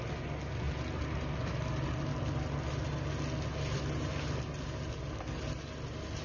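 A wooden spoon stirs and scrapes butter-fried vermicelli in a pan, with light frying sizzle, over a steady low hum.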